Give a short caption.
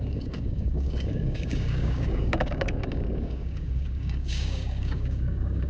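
Fishing boat's engine running with a steady low hum under the wash of the sea.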